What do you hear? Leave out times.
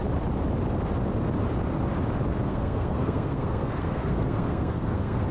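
Steady road and wind noise of a car driving at highway speed, an even low rumble that does not change.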